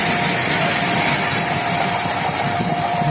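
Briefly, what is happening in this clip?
Freight train of covered goods wagons rolling past close by: a steady, loud running noise of wheels on rail.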